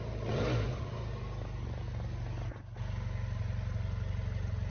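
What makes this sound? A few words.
motorcycle engine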